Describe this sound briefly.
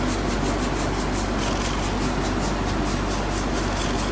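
Korat cat purring steadily while its chin and cheeks are scratched, with the soft rasp of fingers rubbing through its fur.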